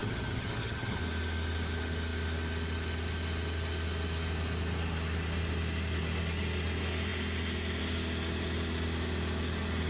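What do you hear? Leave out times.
Tormach PCNC 770 CNC mill's spindle running at about 4,500 RPM as a four-flute carbide end mill cuts quarter-inch steel plate, with the steady hiss of a Fog Buster coolant mister.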